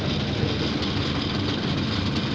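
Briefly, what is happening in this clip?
A large John Deere four-wheel-drive tractor's diesel engine running steadily as it tows a wagon, heard from the wagon just behind it, with wind on the microphone.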